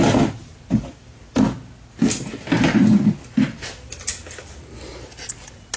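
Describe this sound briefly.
Irregular handling noises.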